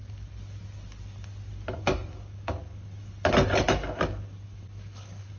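Diced onion and celery frying gently in olive oil in a nonstick frying pan, with a quiet sizzle. The pan is shaken on the gas stove: a few sharp knocks about one and a half seconds in, then a louder run of clattering and scraping about three to four seconds in.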